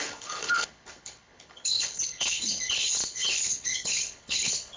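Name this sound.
ratchet wrench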